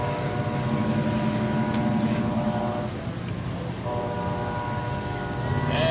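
Horn of a departing ACE commuter train sounding two long blasts: the first lasts about three seconds, then after a short break the second sounds for about two seconds.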